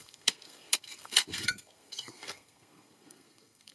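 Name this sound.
spade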